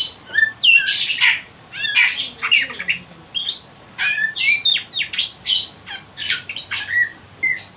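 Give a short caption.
Oriental magpie-robin (kacer) singing in a run of short, sharp calls and whistles.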